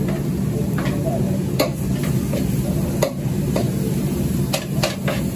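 Diced meat sizzling on a large steel tantuni pan as it is stirred and pushed around with a scraper and a metal ladle, giving irregular sharp scrapes and taps against the steel over a steady low hum.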